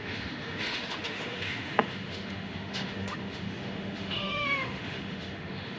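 A cat meows once, a short, slightly falling call about four seconds in. A single sharp click comes about one and a half seconds in.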